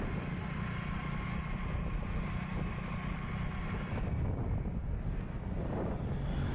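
Motorcycle in motion, with wind rushing hard over the microphone and the engine running underneath. A faint steady whine sits in the noise for the first four seconds or so.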